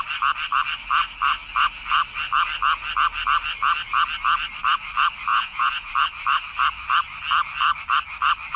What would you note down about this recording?
frogs in a drain rockin' Chuncheon at the midnight hour